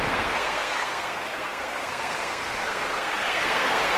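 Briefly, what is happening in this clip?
Small waves washing onto a sandy beach.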